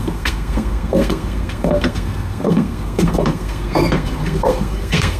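Irregular footsteps and small knocks, then two louder clunks about four and a half seconds in as a wooden door is grasped and pulled open.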